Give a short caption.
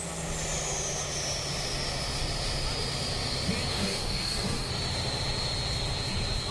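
Kirovets articulated tractor's turbocharged diesel engine pulling a sled at full throttle.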